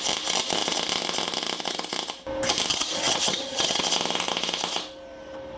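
MIG welding arc crackling and spitting with the welder at its full 250-amp setting, in two runs of about two and a half seconds each with a brief break between. At this setting the arc is burning straight through the thick steel into the other side.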